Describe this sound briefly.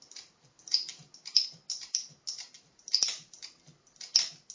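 Locking mechanism of a speargun camera mount being snapped open and shut again and again by hand.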